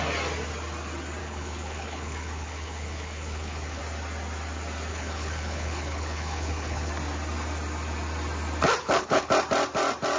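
Oxy-acetylene cutting torch flame hissing steadily with a low rumble while heating a seized nut. About eight and a half seconds in it stops suddenly, and a quick run of sharp ratchet clicks follows, about four or five a second, as the nut is worked loose.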